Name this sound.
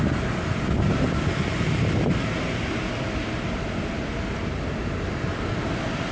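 wind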